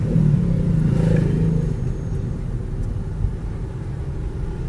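Car engine and road rumble heard from inside the cabin while driving. A low hum is stronger for the first two seconds, then eases off.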